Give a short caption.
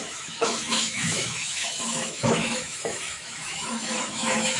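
Chicken pieces with onion and tomato sizzling in hot oil in a non-stick pan, stirred with a wooden spatula that scrapes and knocks against the pan again and again.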